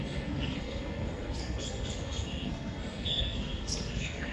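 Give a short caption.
Small birds chirping and whistling in short, scattered calls over a steady low rumble of background noise.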